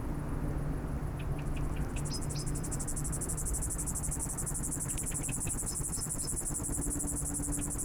Weimar, Germania - insects belvedere
(binaural recording, use headphones)